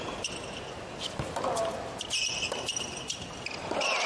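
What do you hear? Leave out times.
A long tennis rally on a hard court.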